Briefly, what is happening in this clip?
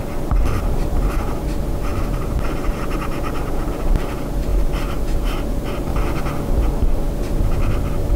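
Coloured pencils scratching across drawing paper.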